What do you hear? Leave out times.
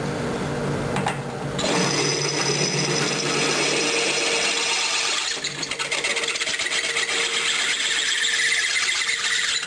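Drill press motor running with a steady hum.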